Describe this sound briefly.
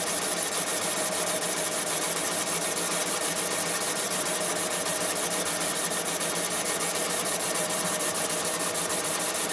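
Thompson boring bar running steadily as its carbide cutting tool feeds down an engine cylinder bore, taking an oilless cut. It is a loud, even machine sound with a constant high whine.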